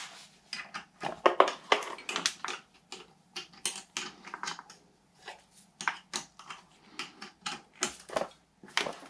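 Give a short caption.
Irregular clicks, taps and short scrapes of a small hand tool and bicycle cables being handled as the cables are pulled off a road bike.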